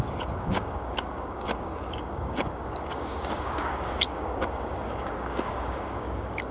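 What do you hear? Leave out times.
Close-up chewing of a katsudon (pork cutlet rice bowl): irregular wet mouth clicks and smacks as the food is chewed.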